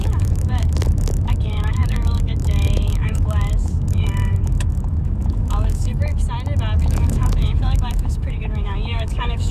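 Inside a car's cabin: a steady low rumble of the car running, with a voice heard faintly over it now and then.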